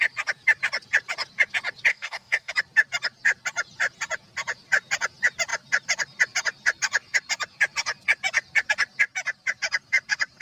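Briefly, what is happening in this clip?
Female chukar partridge calling.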